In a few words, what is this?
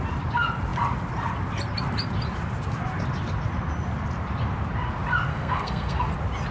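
dog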